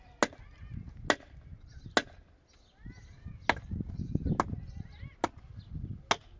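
Sharp, regular chopping strikes, nine in all, about one a second with a short pause around the middle. Bird chirps and a low rumble sound between the blows.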